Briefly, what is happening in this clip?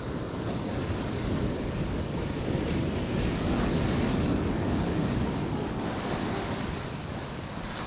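Ocean surf washing in steadily, with wind buffeting the microphone.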